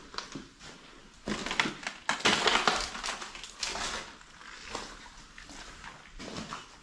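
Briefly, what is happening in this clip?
Footsteps crunching over debris.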